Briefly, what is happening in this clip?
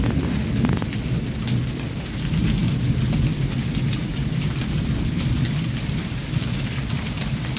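Steady rain falling in a thunderstorm.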